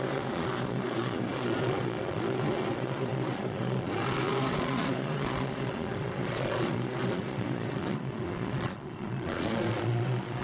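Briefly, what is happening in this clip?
Over Bored monster truck's supercharged V8 engine running loud, revving up and down as the truck drives.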